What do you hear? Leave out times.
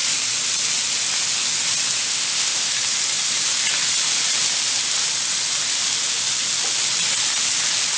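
Steady sizzling hiss of food frying in hot fat, unbroken and even throughout.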